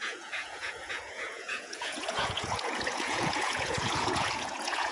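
River water splashing and sloshing close to the microphone, stirred by a person's arm moving through the shallows. The splashing is uneven and grows louder about two seconds in.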